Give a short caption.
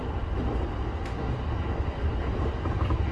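Local electric train running along the line, heard from inside the front car: a steady low rumble of wheels and running gear, with a sharp clack of the wheels over a rail joint now and then.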